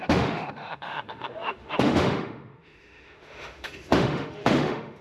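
Gunshots from other lanes of an indoor range: several loud single reports, irregularly spaced with fainter ones between, each ringing on in the room's echo.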